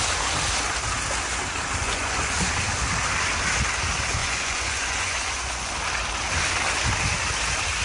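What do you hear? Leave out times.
Off-road vehicle driving through mud, heard from outside beside the wheel.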